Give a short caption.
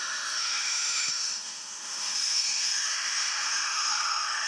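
Steel trowel blade being ground against a spinning shaft-driven grinding wheel: a steady, harsh, high grinding noise that eases off briefly a few times.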